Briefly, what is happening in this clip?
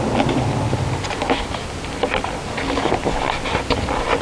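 Model train running on the track.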